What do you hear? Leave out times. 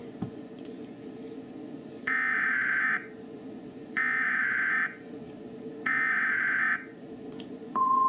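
Emergency Alert System SAME header from an EAS encoder.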